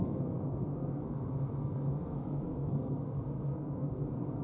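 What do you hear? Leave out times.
Steady road and tyre rumble inside the cabin of a Renault Zoé electric car cruising at about 65–70 km/h. There is no engine note.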